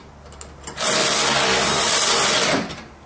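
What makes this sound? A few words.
power tool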